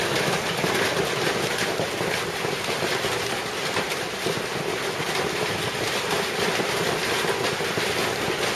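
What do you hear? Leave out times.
Hailstorm: hail and heavy rain pelting paving stones and café furniture, a steady, dense patter of countless small impacts.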